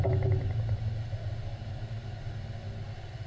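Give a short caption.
Underwater explosion of a 40,000-pound shock-trial charge.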